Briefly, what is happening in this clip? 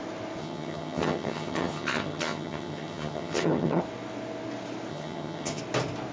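Steel side panel of a PC tower case being worked loose and slid off.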